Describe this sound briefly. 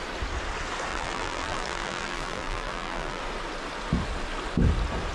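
Creek water running steadily, with a few sharp wooden knocks and thumps as lumber is handled.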